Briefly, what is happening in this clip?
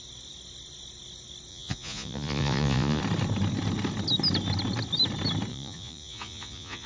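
Steady high chirring of crickets throughout, with scattered small clicks and rattles of handling.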